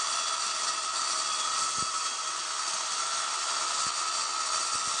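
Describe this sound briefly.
Metal-cutting circular saw cutting through steel: a steady high motor whine under a harsh cutting hiss, held at a constant pitch throughout the cut.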